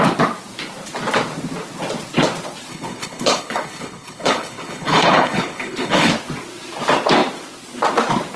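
A child's plastic ride-on trike rolling over hardwood floor and rugs: a string of irregular clunks and rattles, about one a second.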